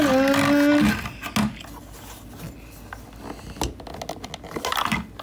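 A voice humming a held tone for about a second, then a few light, separate clicks and knocks of toy vehicles being handled.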